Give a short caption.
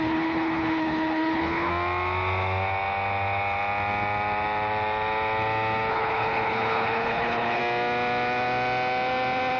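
Suzuki GSX-R 600's inline-four engine heard from on board, pulling hard.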